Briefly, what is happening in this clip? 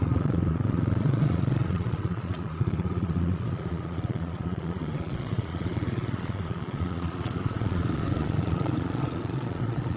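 Road traffic passing on a busy street: a steady rumble of car and motorcycle engines and tyres, swelling as vehicles go by.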